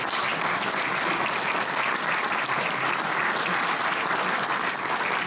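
Audience applauding: steady, dense clapping that starts all at once.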